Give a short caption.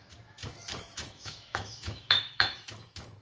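Stone pestle pounding in a stone mortar (Thai krok), grinding grilled chilies, shallots and garlic with salt and shrimp paste into chili paste.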